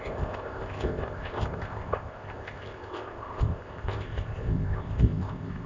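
Slidefox NT electric kick scooter riding along: steady wind rumble on the microphone with tyre noise and frequent light clicks and rattles.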